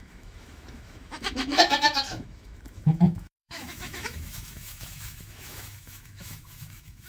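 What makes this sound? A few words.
goat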